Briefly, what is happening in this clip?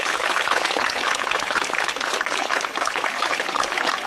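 Audience applauding: a crowd of many people clapping steadily and densely.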